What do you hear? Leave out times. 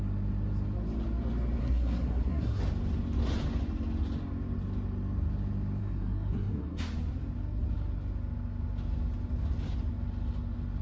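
Alexander Dennis Enviro200 single-deck bus heard from inside the passenger saloon, its engine and drivetrain running under way. The engine note changes in steps.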